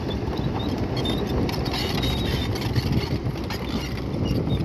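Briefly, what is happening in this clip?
Heavy earthmoving machinery at work on rock: an engine running under load beneath a steady, dense clatter of stone and steel.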